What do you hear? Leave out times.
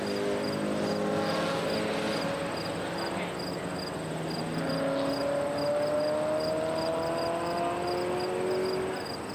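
Track-day cars lapping a road circuit, their engines revving and easing through the gears.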